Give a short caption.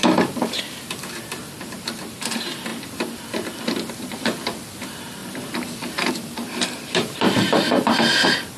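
Scattered clicks, taps and light scrapes of a screwdriver and a graphics card being handled on a desk.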